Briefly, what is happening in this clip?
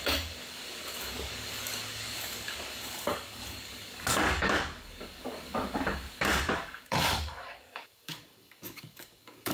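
Knocks and thuds of a small plastic circulating fan being handled and set down on a counter in a small room.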